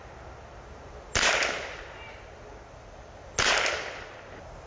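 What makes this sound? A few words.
rifle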